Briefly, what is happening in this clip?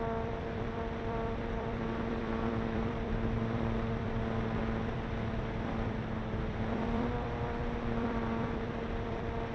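Electric motor and propeller of a ParkZone Stinson Reliant RC plane, heard from a camera on the plane.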